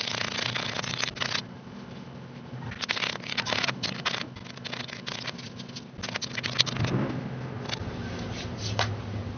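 Hands patting and rubbing the face, faint rustling in several short bursts with a few sharp light slaps on the skin.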